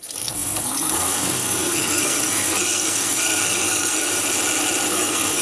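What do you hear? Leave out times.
Mini lathe running, a twist drill in the tailstock chuck boring a hole about 10 mm deep into the spinning workpiece: a steady motor hum with a constant high-pitched whine.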